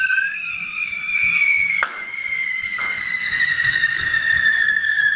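Correfoc fireworks whistling: two or more high shrieking tones at once, each sliding slowly downward, as the spark-spraying fountains burn. A single sharp crack comes about one and a half seconds in.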